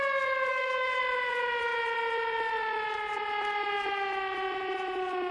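Air-raid-siren sound in a hardstyle DJ mix: one long tone that falls slowly and smoothly in pitch.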